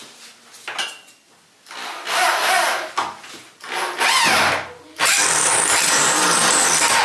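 Power drill driving a concrete screw through a wooden shelf upright into a pre-drilled hole in a concrete wall, run in bursts: a short run, a second that spins up with a rising whine, then a longer steady run of about two seconds near the end. The screw is going in hard, high on the wall where little weight can be put behind the drill.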